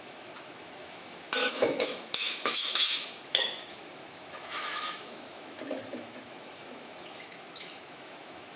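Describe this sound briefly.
Clatter and scraping of a utensil against a stainless-steel mixing bowl and stainless-steel rings in a frying pan as grated potato mixture is scooped and pressed into the rings.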